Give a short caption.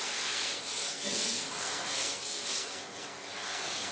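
Blackboard being wiped clean with a duster.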